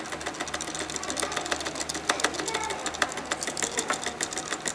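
A long metal bar spoon stirring ice cubes in a plastic cup: a quick, irregular clinking and rattling, several clicks a second, over a low steady hum.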